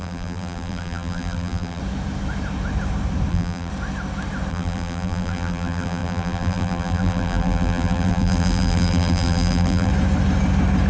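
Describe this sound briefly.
Soviet-built M62 diesel locomotive's two-stroke V12 diesel engine running as it hauls a freight train of hopper wagons in. Its low, steady drone grows louder as the locomotive draws near and passes.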